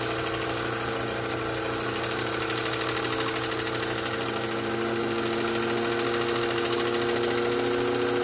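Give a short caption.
Singer 15 sewing machine's potted motor running at a steady speed with an even hum, winding a bobbin.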